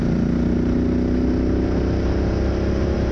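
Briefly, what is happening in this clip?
Royal Enfield GT 650's 648 cc parallel-twin engine running hard under the rider.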